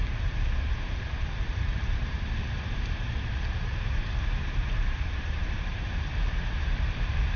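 Steady low outdoor rumble with a faint hiss above it and no distinct events.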